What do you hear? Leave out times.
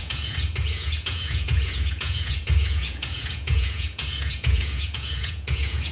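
200-grit diamond stones of a Wicked Edge guided sharpener rasping along a knife blade in quick, repeated strokes, alternating sides.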